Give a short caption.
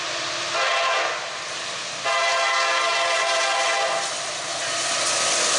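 Norfolk Southern train sounding its horn.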